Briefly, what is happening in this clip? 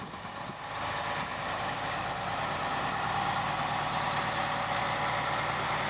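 Heavy diesel truck engines running at idle, a steady low hum. The sound changes abruptly a few times.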